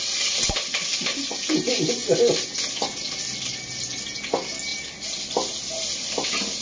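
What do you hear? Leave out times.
Oil sizzling in a pot with a few small pieces frying in it.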